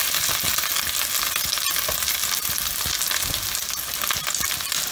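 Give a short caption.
Egg omelette sizzling in hot oil in a non-stick frying pan, with scattered clicks and scrapes of a metal spatula against the pan as the omelette is folded and pressed.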